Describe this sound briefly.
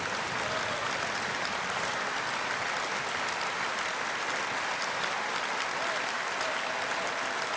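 A large audience in a packed hall applauding steadily.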